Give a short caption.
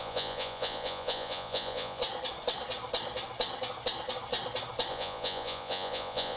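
Small horizontal model steam engine running fast, its exhaust giving a rapid, even train of sharp chuffs.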